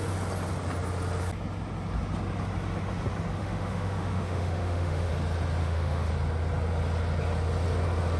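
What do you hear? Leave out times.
Crawler bulldozer's diesel engine running steadily under load as the blade pushes dirt, a deep steady hum throughout.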